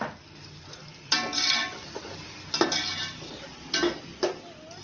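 Steel ladle stirring whole spices and chillies frying in hot oil in an aluminium pot, with a light sizzle under it. The ladle scrapes and knocks against the pot several times, the loudest scrape about a second in.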